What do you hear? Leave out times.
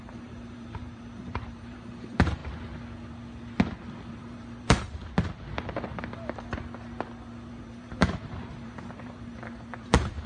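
Aerial fireworks shells bursting in the distance: about a dozen sharp bangs at irregular intervals, some alone and some in quick clusters, over a steady low hum.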